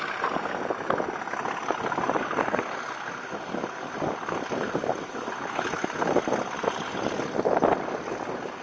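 A moving train heard from a camera held out of a carriage window: wind rushing over the microphone with dense, irregular rattling and clatter.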